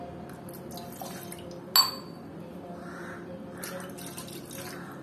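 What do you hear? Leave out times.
Water being poured into an aluminium saucepan.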